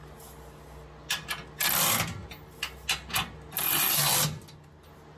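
Milwaukee cordless ratchet running in two short bursts about two seconds apart, tightening the bolts of a frame-mounted camper tie-down bracket. Light clicks come before and between the bursts.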